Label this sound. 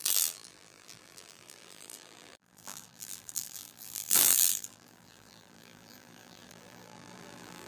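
power tool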